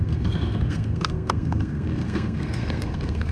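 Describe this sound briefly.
Handling noise on a plastic fishing kayak: scattered light clicks and knocks over a low rumble.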